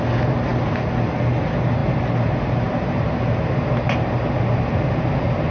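Steady low machine hum, like a running fan or other appliance motor, with a single brief click about three and a half seconds in.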